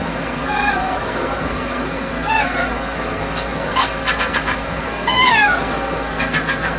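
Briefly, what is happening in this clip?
A domestic cat giving a string of short meows that fall in pitch, about seven spread over the stretch.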